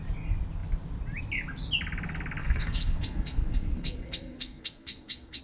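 Common nightingale singing: scattered high chirps, a fast buzzy trill about one and a half seconds in, then a run of sharp repeated notes at about four a second.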